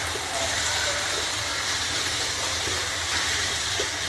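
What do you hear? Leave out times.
Bitter greens and bamboo shoots sizzling as they stir-fry in a pan, turned with chopsticks, with small clicks of the chopsticks against the pan.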